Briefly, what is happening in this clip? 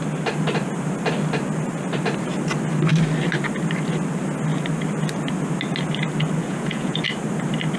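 Scattered small clicks and taps as a circuit board and hand tools are picked up and set down on a workbench.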